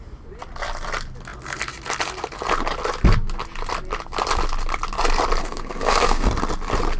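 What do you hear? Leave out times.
Foil trading-card pack wrappers crinkling and rustling in the hands.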